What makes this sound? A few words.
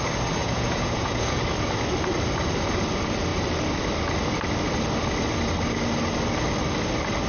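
background noise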